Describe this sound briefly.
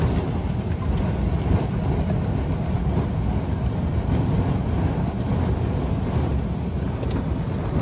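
Wind of an EF3 tornado striking a house, a loud, steady, low rushing noise heard from the family's shelter downstairs.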